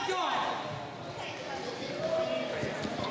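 Indistinct shouting and talk from coaches and spectators, with no clear words.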